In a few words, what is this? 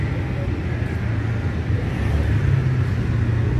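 background rumble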